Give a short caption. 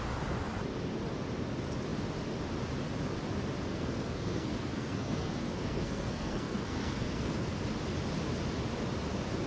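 Steady rush of ocean surf and wind.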